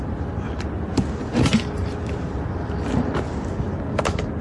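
Sharp clicks and knocks from handling a duct-taped plastic bucket as it is being opened, over a steady low rumble. One click comes about a second in, followed by a short rustling burst, and another comes near the end.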